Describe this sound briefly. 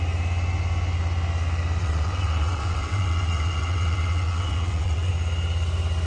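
The Vortech-supercharged 3.8 L V6 of a 2008 Jeep Wrangler Unlimited idling, a steady low hum at an even level.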